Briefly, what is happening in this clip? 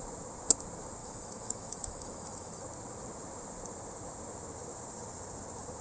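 Steady high-pitched chirring of crickets in the background.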